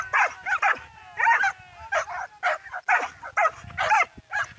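Hunting dog yelping and whining faintly in quick, short cries, each falling in pitch, about a dozen over four and a half seconds before it goes quiet.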